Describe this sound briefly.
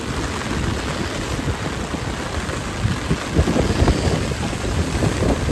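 Steady rain falling, with low gusty rumbles now and then.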